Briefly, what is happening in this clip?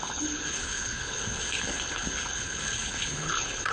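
Scattered light clicks and crunches of footsteps over a debris-strewn floor.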